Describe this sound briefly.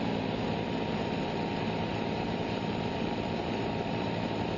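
Paramotor engine and propeller running steadily at cruise power, heard up close from the pilot's seat in flight.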